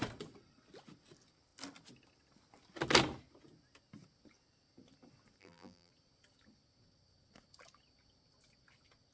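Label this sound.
rowboat oars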